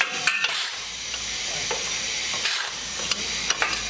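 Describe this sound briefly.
A steel shovel scraping and pushing damp concrete mix across the mould box of a concrete hollow-block machine, a steady gritty scraping broken by frequent clinks and short pauses between strokes.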